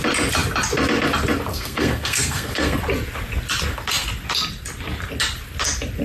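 Close-up mealtime eating sounds: a spoon and chopsticks clicking and scraping against bowls, with chewing and slurping, in many short irregular sounds.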